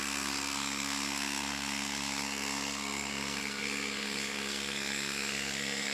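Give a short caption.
Tractor diesel engines in a tug-of-war pull, the nearest being a Swaraj 855 FE's three-cylinder diesel.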